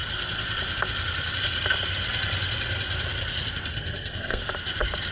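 Polaris Sportsman ATV engines running steadily at low speed while crawling over rock. Several sharp knocks break in, two about half a second in and a few more near the end.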